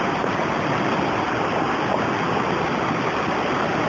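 Shallow rocky stream flowing steadily, an even watery rush, with two light clicks about half a second and about two seconds in.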